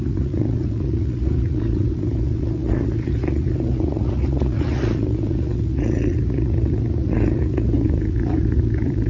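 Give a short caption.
Kitten purring softly and steadily, with a few faint brief rustles.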